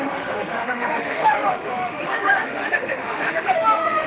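A packed crowd of people all talking and calling out at once, many voices overlapping into a steady chatter.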